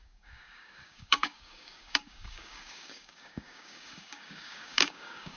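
Footsteps of hikers climbing rocky limestone ground: a handful of irregular sharp clicks and knocks on stone, the loudest about a second in and near the end.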